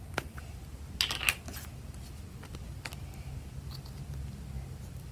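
Cat-shaped plastic makeup pot clicking as its lid is pulled open: one sharp click, then a short rattling burst of clicks, the loudest sound here. Faint ticks follow as a plastic spoon scrapes the balm out.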